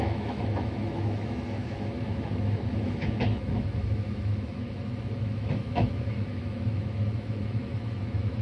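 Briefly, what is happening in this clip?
Sr1 electric locomotive running at speed.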